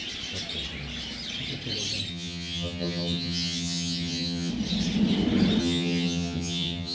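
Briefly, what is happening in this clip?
A roomful of caged canaries chirping and singing at once: a dense, continuous high twittering chorus from many birds.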